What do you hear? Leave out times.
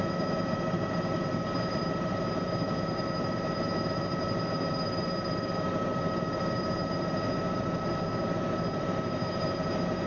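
Bell 206 JetRanger helicopter in flight, heard inside the cabin: a steady drone of its Allison 250 turboshaft engine and rotor, with several steady high-pitched whining tones over it.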